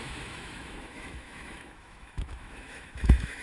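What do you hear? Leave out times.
Snowboard scraping and hissing over packed snow, with wind on the microphone of a body-worn action camera and a few thumps along the way.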